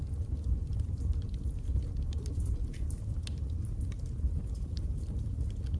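Birch logs burning in a fireplace: a steady low rumble of the fire with frequent small crackles and pops.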